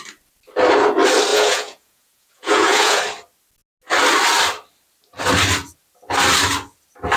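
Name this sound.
paint scraper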